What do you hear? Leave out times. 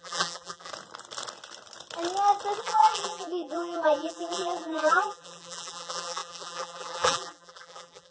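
Plastic packaging of a squishy toy crinkling and crackling in quick, irregular bursts as it is pulled open by hand.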